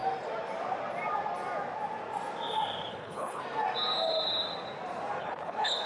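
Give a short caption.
Background chatter of spectators in a large hall.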